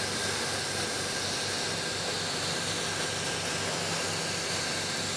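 Flatbed laser cutting machine running while cutting acrylic: a loud, steady rushing air noise over a low hum, with no breaks.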